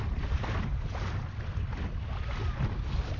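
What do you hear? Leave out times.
Water rushing and splashing along the hull of a Laser Pico sailing dinghy under way, in irregular bursts, over a heavy low rumble of wind buffeting the microphone.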